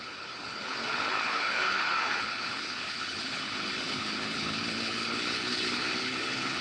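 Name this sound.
motorcycles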